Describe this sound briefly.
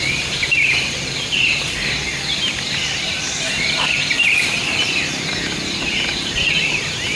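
Many small forest birds chirping and calling in a faint dawn chorus.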